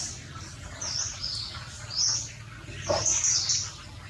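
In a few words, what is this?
bird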